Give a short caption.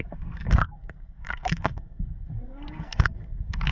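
Underwater water noise picked up by a submerged camera: gurgling and bubbling, with many sharp knocks and clicks scattered throughout over a steady low rumble.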